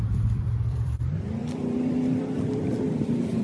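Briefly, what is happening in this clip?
A motor engine running steadily with a low hum.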